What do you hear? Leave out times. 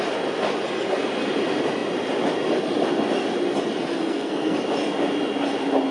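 Electric train running on the rails, a steady rumble with scattered wheel-on-rail clicks and some wheel squeal.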